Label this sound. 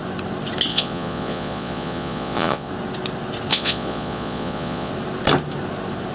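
desoldering pump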